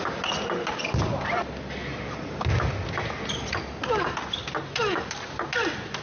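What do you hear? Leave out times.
Table tennis play: a string of quick, sharp clicks as the ball strikes the paddles and the table, with crowd voices in the background.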